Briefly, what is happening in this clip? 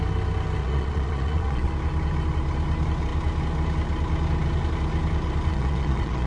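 Dennis Trident 2 double-decker bus's diesel engine running steadily at low revs, heard from inside the passenger saloon.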